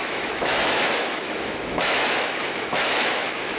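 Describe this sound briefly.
Handgun shots echoing off the concrete of an indoor range.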